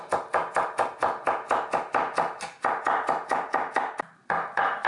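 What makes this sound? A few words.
kitchen knife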